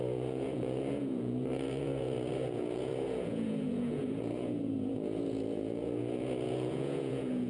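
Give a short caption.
Small mini dirt bike engine heard from on board, revving up and down over and over as the bike accelerates out of and brakes into tight turns.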